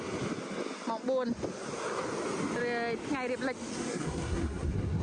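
Wind buffeting the microphone over small waves breaking on a sandy beach, a steady rushing noise; a heavy low rumble from a stronger gust comes in near the end.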